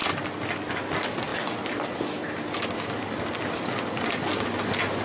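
Pushing a plastic shopping cart along a supermarket aisle: irregular light clicks and knocks over a steady background hum.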